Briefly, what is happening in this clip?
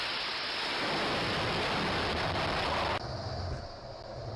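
Jet engines of Navy fighter aircraft running on an aircraft carrier's flight deck, heard in several edited clips that change abruptly.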